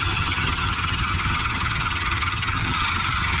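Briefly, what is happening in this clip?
Fiat 640 (New Holland) tractor's four-cylinder diesel engine working under load while pushing sand with a front blade.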